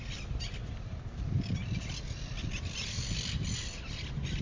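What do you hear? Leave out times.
Monk parakeets squawking.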